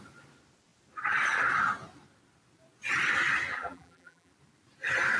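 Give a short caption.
A man breathing out hard with each crunch of an abdominal exercise.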